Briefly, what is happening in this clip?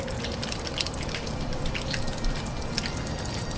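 Rainwater dripping off a roof edge and gutter.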